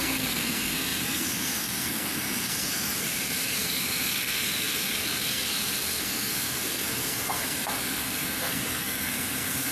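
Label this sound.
machinery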